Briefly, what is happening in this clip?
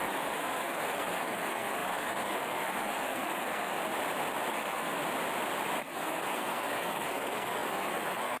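Swollen, muddy mountain stream running high after a flood, rushing over rocks and gravel in a steady, loud wash of water.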